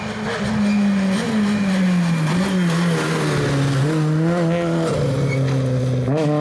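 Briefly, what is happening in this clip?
Rally car engines accelerating hard along a loose gravel stage. The revs climb and drop again and again as the cars shift through the gears.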